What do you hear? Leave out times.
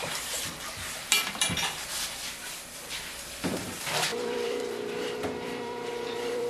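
Scattered knocks and clatter from work at a brick bread oven.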